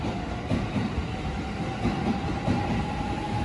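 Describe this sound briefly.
Shin-Keisei Line electric commuter trains at the platform.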